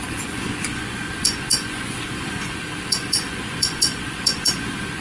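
Limit switch (microswitch) inside an aircraft solenoid valve clicking as the valve's stem is pressed by hand and let go: four pairs of sharp, light clicks, the two clicks of each pair about a quarter second apart.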